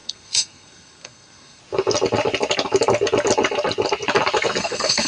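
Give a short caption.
Water bubbling in a homemade bottle bong as smoke is drawn through it.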